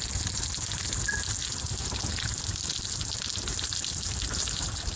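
Park drinking fountain running, its jet of water splashing and spattering into the metal basin in a continuous hiss.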